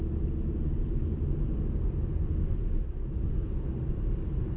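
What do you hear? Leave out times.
Steady low rumble of a 2016 VW Passat B8 on the move, heard from inside the cabin: its 2.0 TSI turbocharged four-cylinder engine and the tyres on the road, with no revving or gear changes standing out.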